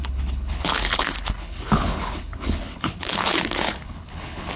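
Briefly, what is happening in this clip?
Old bitumen sound-deadening sheet being torn and broken off a car's floor pan by a gloved hand, a 1994 Mazda 323 under strip-down.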